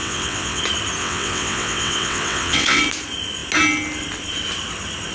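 A utensil striking a metal bowl three times about halfway through, each clink ringing briefly, over faint steady insect chirring.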